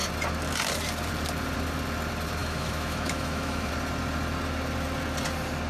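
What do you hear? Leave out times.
Tractor-driven hydraulic log splitter at work: a steady low engine hum, with the loud crack and splintering of logs being split about half a dozen times.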